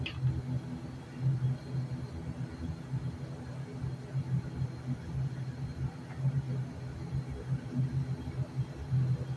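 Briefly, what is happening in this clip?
Airliner cabin noise while taxiing: the engines at low power give a steady low rumble and hum, uneven in loudness.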